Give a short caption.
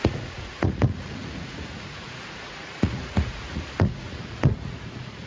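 Aerial firework shells bursting.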